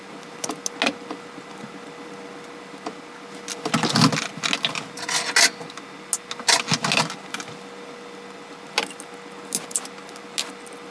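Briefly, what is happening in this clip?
Sharp clicks and snips of a pair of self-adjusting wire strippers, with the short rustle of insulated wires being handled.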